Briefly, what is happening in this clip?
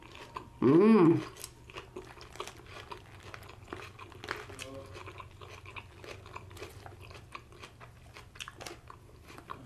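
A person chewing a forkful of crisp lettuce salad: crunching and wet mouth clicks go on throughout.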